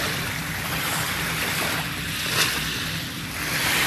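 Small Lake Erie waves lapping and washing up on a gravelly shoreline, with a steady low rumble of wind on the microphone.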